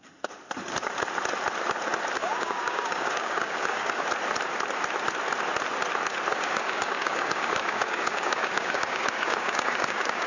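Large audience applauding, starting about half a second in and holding steady.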